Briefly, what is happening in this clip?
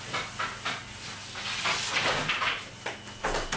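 Bakery work at a stone bread oven.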